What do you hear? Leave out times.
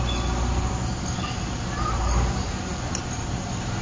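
Steady high-pitched chirring of insects in the garden, with a low rumble underneath.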